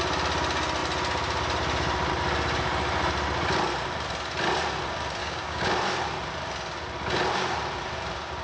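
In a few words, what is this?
motorcycle exhaust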